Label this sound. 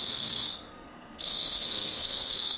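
cricket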